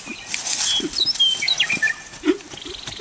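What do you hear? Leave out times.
Horse's hooves thudding softly on the dirt of a round pen as it trots around, an uneven run of dull footfalls.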